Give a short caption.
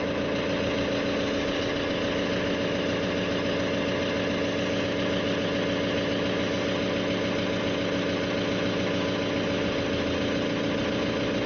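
Car engine idling steadily, heard from inside the cabin.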